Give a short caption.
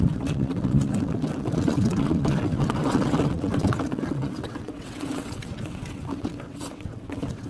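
Mountain bike riding over a rough dirt track: wind rumble on the action camera's microphone with frequent irregular rattles and clicks from the bike.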